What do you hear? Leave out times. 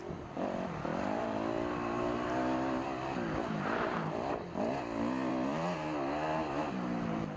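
Dirt bike engine under hard riding on a motocross track, revving up and dropping off again and again as the rider accelerates, shifts and rolls off over the jumps and corners.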